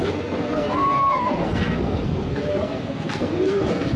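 Indistinct voices of other people talking in the distance, a few short phrases over steady outdoor background noise.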